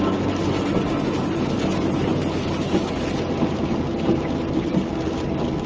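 Steady noise of a car driving on a wet road in rain: a low engine hum under the hiss of tyres on wet tarmac.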